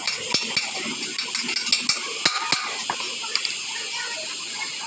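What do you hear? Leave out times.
Stick (arc) welding on a broken steel truck rear axle housing: the arc crackles and sputters irregularly.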